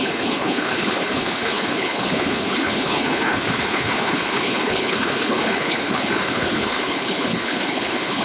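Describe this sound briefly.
Handheld hair dryer running steadily, blowing air with a constant motor hum and whine.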